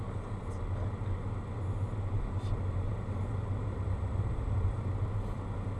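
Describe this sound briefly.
Steady low rumble of a car's engine and tyres heard from inside the cabin while driving along a street, with the sound sitting mostly in the deep bass.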